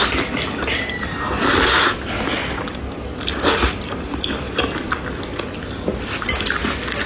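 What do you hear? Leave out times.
Close-miked eating of cheese-topped spicy instant fire noodles: soft chewing.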